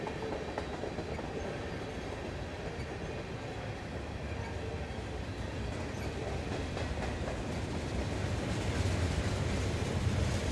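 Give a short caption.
Freight train cars rolling past.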